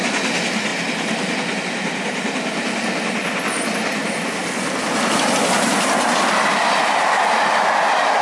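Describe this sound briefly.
Steam-hauled trains running past on the rails, wheels clattering over the rail joints. The sound swells and fades as the trains pass.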